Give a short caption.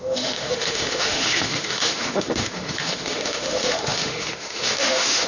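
Plastic courier mailer bag crinkling and rustling as it is handled and opened, with many small crackles.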